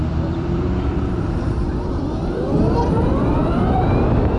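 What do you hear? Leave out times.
Harley-Davidson LiveWire electric motorcycle pulling away from a stop.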